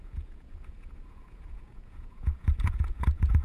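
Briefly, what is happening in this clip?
Mountain bike riding over a stony dirt track: a low rumble with rattling and sharp knocks as the bike jolts over the stones.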